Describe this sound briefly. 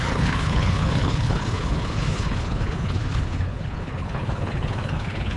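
Street traffic.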